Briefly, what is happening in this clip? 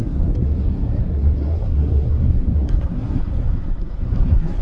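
Loud low rumble that rises and falls unevenly, with a couple of faint clicks.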